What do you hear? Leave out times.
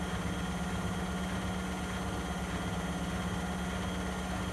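Vestel CMI 9710 front-loading washing machine in its spin cycle at 800 rpm, running with a steady hum and a low throb that do not change.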